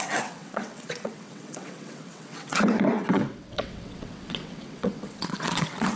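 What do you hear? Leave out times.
A skinned common murre (turr) carcass being cut with a knife and torn apart by hand on a plastic cutting board.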